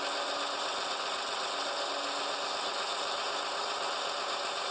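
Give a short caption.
Concrete pump's engine and hydraulics running steadily while driving the piston rod toward the hopper end.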